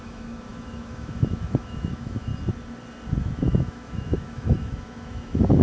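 Wind buffeting the microphone in uneven low rumbles over a steady low hum, with a heavy gust starting near the end.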